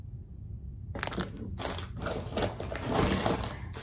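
Small plastic bag crinkling and rustling in the hands, irregular crackles starting about a second in.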